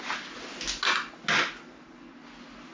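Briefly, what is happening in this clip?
Irregular sharp clicks and knocks of hard parts being handled at the back of a snowmobile, around its taillight and tunnel.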